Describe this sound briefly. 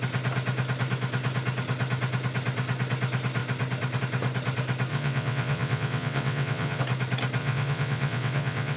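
Motor of a meat-grinding machine running steadily: a low hum with a fast, even pulse.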